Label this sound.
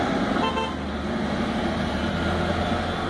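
truck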